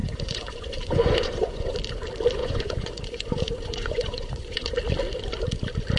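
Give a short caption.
Water heard by a camera held underwater: a continuous muffled sloshing and bubbling that swells and ebbs unevenly.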